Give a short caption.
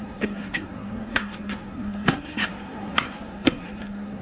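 A kitchen knife cutting raw chicken breast into cubes on a plastic cutting board, its blade knocking the board in irregular sharp taps, over a steady low hum.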